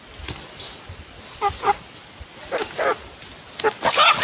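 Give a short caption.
Several short animal cries.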